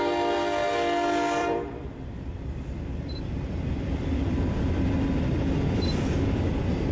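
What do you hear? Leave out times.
Freight train rolling past close by, a steady rumble of wheels on rail. Over it a diesel locomotive horn sounds a series of blasts, mostly long with a few short ones.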